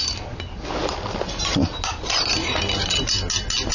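Iron bead-making rods clinking against metal at the furnace while a glass evil-eye bead is heated so its eye dots sink in: a few scattered clinks, then from about halfway a quick run of light ticks, about five a second. A steady low hum underneath.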